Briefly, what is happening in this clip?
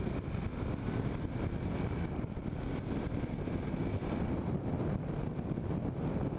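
KTM Duke motorcycle engine under way, its revs rising and falling as it is ridden through a run of bends, heard from a microphone on the tank together with wind and road noise.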